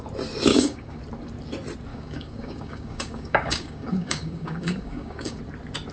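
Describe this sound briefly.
Eating at a table.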